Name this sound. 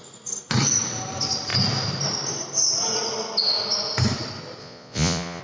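basketball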